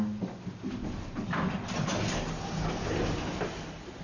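Elevator door sliding open as the car reaches the floor: a rumble from the door track with a few knocks, the sharpest about one and a half seconds in.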